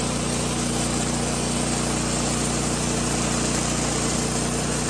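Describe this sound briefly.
Hardwood Mills GT26 Deluxe portable bandsaw mill running steadily as its blade saws along a beam.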